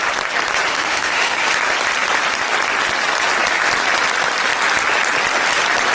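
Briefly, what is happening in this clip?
Theatre audience applauding, starting a moment in and holding steady.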